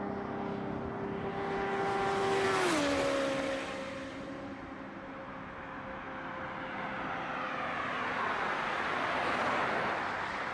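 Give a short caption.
A motorcycle passing at high speed.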